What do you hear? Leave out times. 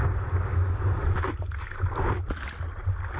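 Seawater churning and splashing over a camera on the nose of a longboard as the surfer paddles through broken waves: a constant rush of water with a heavy low rumble, broken by frequent splashes.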